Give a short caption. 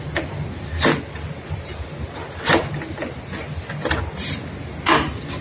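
Metal radiator cap being twisted off the filler neck by hand.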